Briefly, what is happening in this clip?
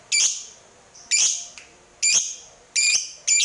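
Lovebird ngekek.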